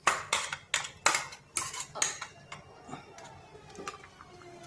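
A metal spoon clinking and scraping against a steel vessel as soaked jowar is knocked out of it into a pressure cooker. There is a quick run of sharp clinks through the first half, then fainter taps with a little metallic ringing.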